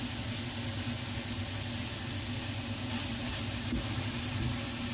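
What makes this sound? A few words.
frying pan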